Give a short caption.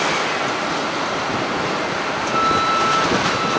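Reversing alarm of an airport ground vehicle on the apron.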